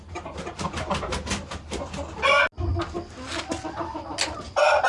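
Gamefowl roosters: a run of short, quick clucks, a louder single call about two and a half seconds in, then a rooster beginning a loud crow near the end.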